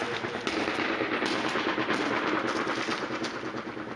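Rapid rattle of sharp cracks with stronger ones every half second or so, fluttering on as fast repeating echoes between the curved steel walls of a water tower tank.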